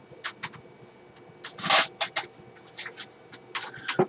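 Small glass jars clinking and knocking as one is taken off a spinning spice rack, with a series of short clicks and one louder clack about one and a half seconds in.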